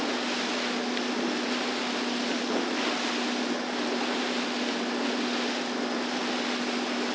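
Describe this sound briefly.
Small boat's engine running at a steady pitch.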